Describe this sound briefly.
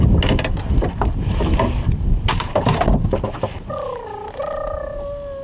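Wind buffeting and handling noise on the microphone with several sharp clicks, the loudest just before the midpoint.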